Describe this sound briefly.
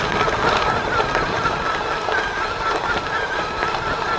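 Mountain bike rolling along a dirt trail: bumps and rattles from the ground under a steady, wavering whine.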